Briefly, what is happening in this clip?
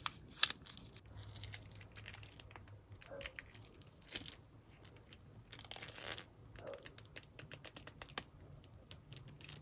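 Hands handling plastic toy capsule pieces and packaging.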